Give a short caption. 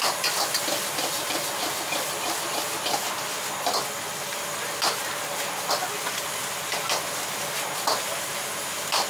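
Wok stir-fry over a high gas flame: food sizzling with a steady hiss.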